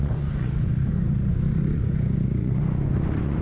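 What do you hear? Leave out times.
KTM Duke 390's single-cylinder engine running through an aftermarket Akrapovic-style exhaust while riding. It holds steady.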